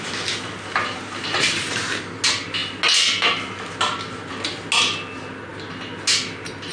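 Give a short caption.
Socket wrench on a long extension turning a steel nut on a pillow-block bearing mount.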